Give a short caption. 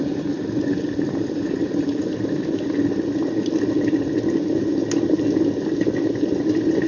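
Glass electric kettle at a rolling boil.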